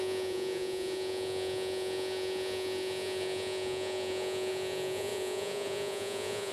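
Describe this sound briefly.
Pulling pickup trucks' engines running at high, steady revs under full load while dragging a weight-transfer sled down the pulling track.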